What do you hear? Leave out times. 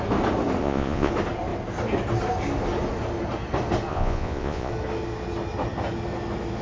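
Sotetsu 20000 series electric train running between stations, heard inside the passenger car. A steady low rumble of wheels on rail with clattering over rail joints, under a steady humming tone from the Hitachi hybrid SiC VVVF inverter and traction motors.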